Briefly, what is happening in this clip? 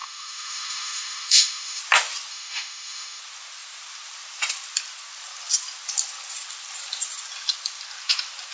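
Small metallic clicks, taps and scrapes as the tool of a Victorinox Swiss Army knife works thin wire wrapped around wooden blocks, twisting it tight.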